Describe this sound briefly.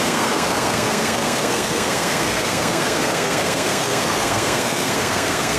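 Steady, even rushing of water, its level unchanging throughout.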